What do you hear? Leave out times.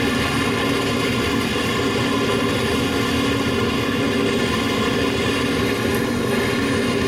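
Small keychain butane torch burning steadily: a constant rushing flame noise with a few steady tones running through it, unchanging throughout.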